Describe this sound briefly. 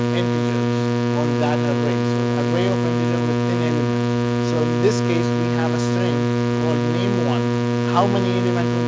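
Steady electrical hum: a strong low tone with a ladder of evenly spaced overtones, unchanging throughout. Faint, scattered short sounds lie underneath.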